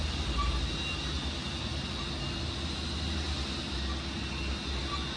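A steady low rumble with a faint high-pitched hum over it, an even background noise with no distinct knocks.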